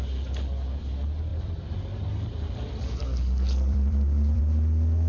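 City bus engine and road rumble heard from inside the passenger cabin, a steady low drone. About three seconds in the engine note rises and gets louder as the bus accelerates.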